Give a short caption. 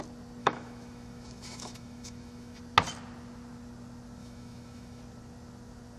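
A few sharp, isolated clicks of small steel parts, loose bearing balls and ball cages from a dismantled caster wheel, tapping against each other and the work surface as they are handled.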